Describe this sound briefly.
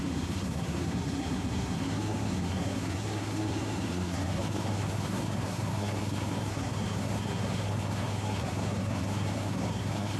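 Small single-engine riding-mower engine on a six-wheel, four-wheel-drive garden tractor built from two MTD riders, running steadily on a test drive.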